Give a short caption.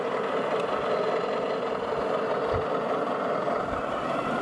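Radio-controlled model trucks running on gravel: a steady, mid-pitched engine drone.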